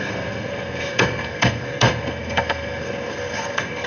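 Sharp knocks on a bakery's metal worktable as dough is worked: three loud ones about half a second apart, then several lighter taps.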